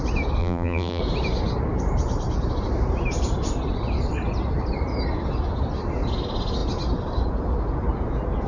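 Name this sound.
fish splash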